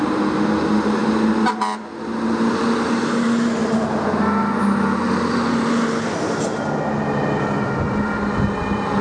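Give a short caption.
German fire engines on emergency runs, two-tone sirens alternating over diesel engine noise.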